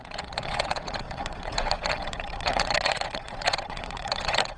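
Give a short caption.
Jeep Wrangler driving over a rough dirt trail: the engine runs low under a constant dense rattling and clicking.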